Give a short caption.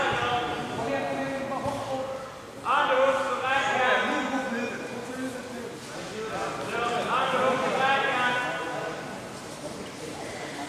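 Men's voices talking and calling out in bursts in a large sports hall.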